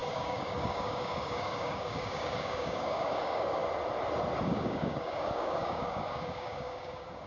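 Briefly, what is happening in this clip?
Airbus A400M's four Europrop TP400 turboprops with eight-bladed propellers running at taxi power as the aircraft rolls past: a steady droning tone over engine noise.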